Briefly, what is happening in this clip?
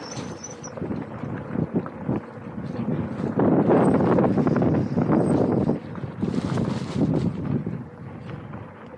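Loaded touring bicycle rolling over a rough gravel track: tyres crunching on loose stones and the bike and its bags rattling and knocking irregularly, with wind buffeting the microphone.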